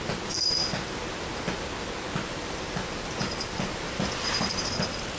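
Soft, irregular taps of a cat's paws on a hardwood floor as it walks, about two or three steps a second.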